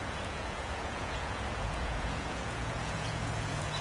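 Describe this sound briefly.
Outdoor ambience: a steady low rumble under an even hiss, with a few faint, short, high bird chirps.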